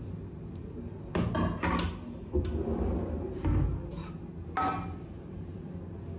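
Kitchen dishes and utensils clinking and knocking, about six separate strikes over three seconds. The sharpest and loudest clink comes a little after four and a half seconds in.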